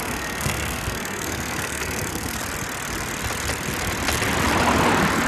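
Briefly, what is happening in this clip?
Road traffic passing alongside, cars swelling up and fading away several times over a steady rushing noise of riding.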